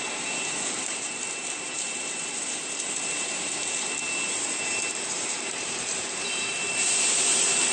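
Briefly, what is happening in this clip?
Automatic submerged-arc welding machine running on a steel beam.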